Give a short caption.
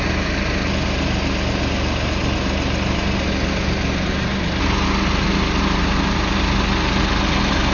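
Suzuki K6A 660 cc three-cylinder engine idling steadily with the air conditioning switched on while the system is being recharged with refrigerant.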